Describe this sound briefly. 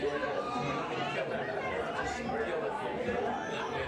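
Many people talking at once: overlapping, indistinct chatter with no single voice standing out.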